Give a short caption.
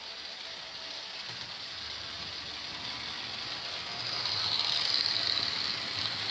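Mehano HO-scale 2-6-0 Camelback model steam locomotive and its cars running on the track: a steady rattling whir of the small motor and the wheels on the rails.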